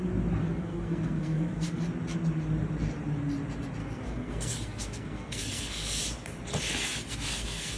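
Soft-tip brush pen stroking across paper, with faint scratches, then a denser rustle of the paper for about two seconds past the middle. A low steady hum sits under the first half.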